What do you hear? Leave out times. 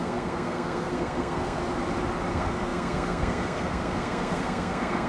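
Steady drone of marine diesel engines from tugboats towing a heavy barge, several constant tones held throughout.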